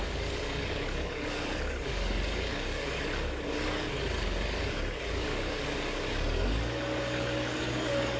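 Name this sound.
skid steer engine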